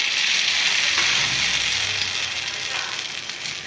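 Hot oil sizzling in the wells of a kuzhi paniyaram pan as rice batter is ladled in, a steady frying hiss that eases a little toward the end.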